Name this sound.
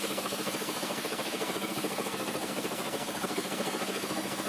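circular saw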